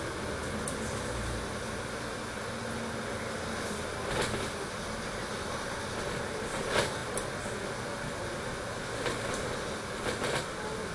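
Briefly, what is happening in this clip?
Dennis Trident 12 m double-decker bus running on the road, heard from inside the passenger cabin: a steady engine and road rumble that swells and eases. Short sharp rattles from the bodywork.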